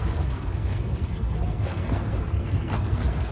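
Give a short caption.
Small bay waves lapping at the shoreline in soft, irregular splashes over a low steady rumble.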